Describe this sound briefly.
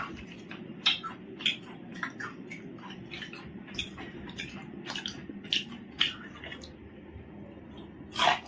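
Close-up wet chewing and lip-smacking of a person eating with his fingers.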